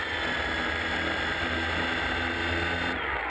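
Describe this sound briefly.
Multirotor drone's electric motors and propellers whining, heard from on board.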